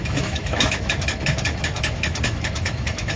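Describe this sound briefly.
Small vintage stationary gas engines running steadily. First a vertical single-cylinder engine belt-driving a feed grinder, with a loud, fast, even beat.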